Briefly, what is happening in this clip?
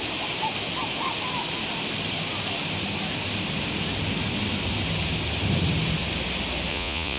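Steady hiss of rushing water, a waterfall or rapids feeding a swimming hole.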